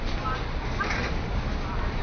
中山區桓安里, Taipei City - In the Street
Vendors, Walking through the market, Traffic Sound
Taipei City, Taiwan, 5 May 2014